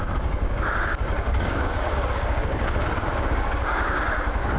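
Hero Xpulse 200 motorcycle's single-cylinder engine idling steadily while the bike coasts slowly in neutral, with a heavy, even low rumble.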